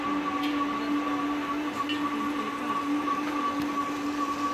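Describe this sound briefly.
A steady machine hum with a low tone and a higher whine that do not change, over a noisy background, with a few faint clicks.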